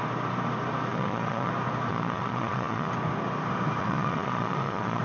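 A steady mechanical hum with a constant tone, engine-like, over outdoor background noise.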